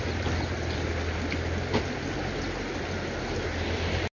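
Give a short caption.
Steady rush of running water, with a few faint clicks.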